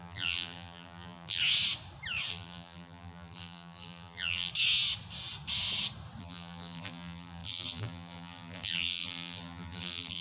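Young red-tailed hawk giving a series of harsh, high screeching calls, about ten at irregular intervals, several of them opening with a quick falling note.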